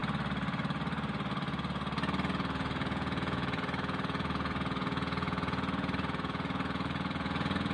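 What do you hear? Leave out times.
Engine of a small motorized outrigger boat running steadily under way, a loud continuous drone.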